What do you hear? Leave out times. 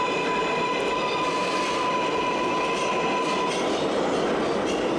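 R188 subway train running slowly along the platform, with a steady high-pitched whine.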